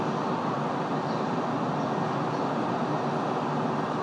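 Steady, even rumble of a stopped car idling, heard from inside the cabin through a dashcam microphone.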